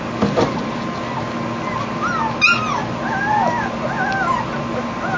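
Litter of two-and-a-half-week-old German Shepherd puppies whimpering and squeaking, with short, overlapping cries that rise and fall in pitch. One sharper, louder yelp comes about two and a half seconds in.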